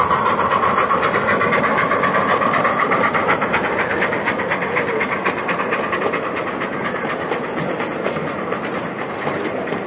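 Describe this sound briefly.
Miniature steam locomotive and its passenger carriages running past on a miniature railway track.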